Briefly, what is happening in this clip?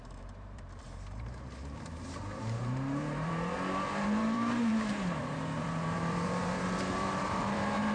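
MGF's Rover K-series four-cylinder engine accelerating, its note climbing steadily.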